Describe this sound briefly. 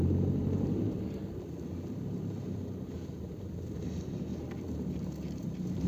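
Low rumble of a vehicle engine running at slow speed, its loudness swelling and easing a little as it drives.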